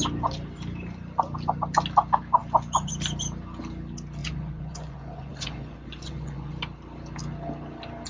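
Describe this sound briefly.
Birds calling over a low steady hum.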